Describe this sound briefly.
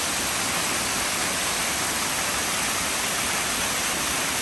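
Waterfall in heavy rainy-season flow: a loud, steady rush of falling water.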